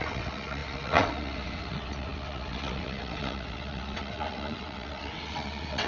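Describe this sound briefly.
Diesel engines of a Kobelco hydraulic excavator and dump trucks running steadily.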